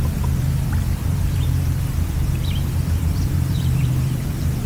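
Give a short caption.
Outdoor river ambience: a steady low rumble with faint, short high chirps scattered through it.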